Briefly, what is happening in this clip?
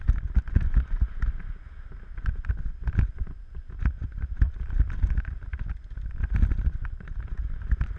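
Wind buffeting the microphone.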